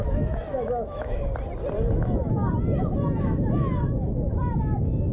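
Young girls' voices calling and cheering, high-pitched, the calls coming thicker from about halfway through, over a steady low rumble.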